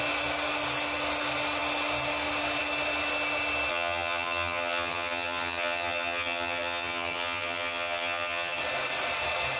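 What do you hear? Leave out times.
Handheld hot-air blower running steadily: a rushing hiss with a steady hum under it, swelling slightly in level now and then.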